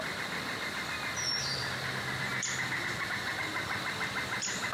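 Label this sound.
birds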